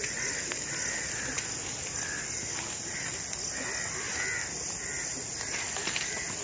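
Night outdoor ambience: a steady high-pitched hiss of night insects, with short calls from an animal repeating roughly once a second and light crackles from a burning brush fire.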